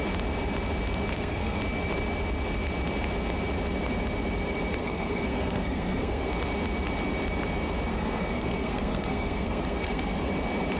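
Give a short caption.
Aircraft engine noise heard from on board: a loud, steady low drone with a thin, constant high whine over it.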